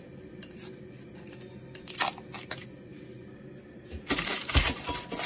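Heat-resistant plastic film crinkling as it is pulled from the roll and pressed into a glass baking dish. The crinkling starts about three and a half seconds in, after a quiet stretch with a few light ticks.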